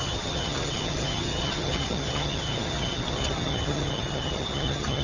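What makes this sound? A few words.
cricket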